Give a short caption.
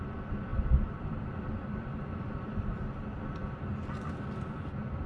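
A firework going off.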